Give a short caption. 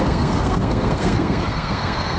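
Jet airliner engines running.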